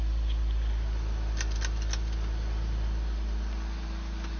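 BMW 325ci's 2.5-litre DOHC inline-six idling steadily, heard from inside the cabin, with its low hum changing about two-thirds of the way through. A few light clicks come about one and a half seconds in.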